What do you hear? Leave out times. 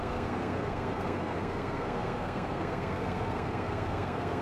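Diesel engines of a JR Hokkaido KiHa 183 series express railcar set idling steadily, a continuous low hum.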